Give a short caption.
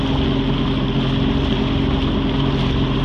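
Motorboat engine running steadily under way.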